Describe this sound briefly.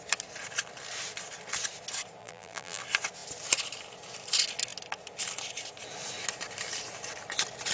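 Origami paper crinkling and rustling under the fingers as it is folded, pinched and slid into place, with many irregular small crackles.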